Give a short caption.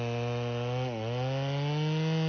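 Two-stroke gasoline chainsaw cutting into a tree stump, its engine note sagging under load as the chain bites and picking back up, over and over.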